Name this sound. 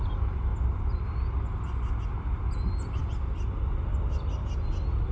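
bird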